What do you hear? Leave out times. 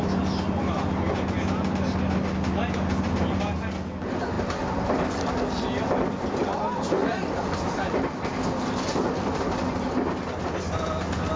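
Running noise inside a moving JR East HB-E300 series hybrid train (Resort Asunaro).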